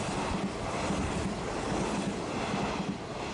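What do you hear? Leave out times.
Hanshin 1000 series electric multiple unit running through the station without stopping, at speed and close by. Its wheels on the rails make a loud rushing noise with a clickety-clack that swells as each bogie goes by.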